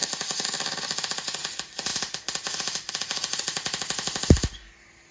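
MIG welding arc crackling: a fast, steady run of pops and sizzle as a bead is laid on steel. The arc stops about four and a half seconds in.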